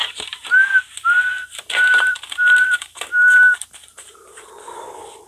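Five short whistled notes at nearly one pitch, each about a third of a second long and evenly spaced. Light clicks of a deck of cards being handled come in between the notes.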